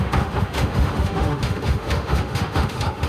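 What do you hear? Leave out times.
Công nông farm truck's diesel engine running hard under load.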